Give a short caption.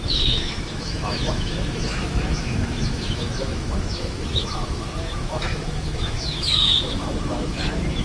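Birds chirping faintly: scattered short, high calls, with a few louder bursts spread through, over a low steady background hum.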